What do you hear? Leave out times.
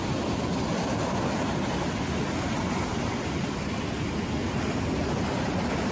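Ocean surf: small waves breaking and washing up a sand-and-pebble beach. A steady rush of water swells and eases as each wave comes in.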